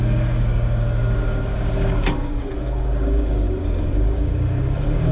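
John Deere 5075M tractor's diesel engine running steadily, heard from inside the cab, with one sharp click about two seconds in; the engine note shifts slightly after it and again near the end.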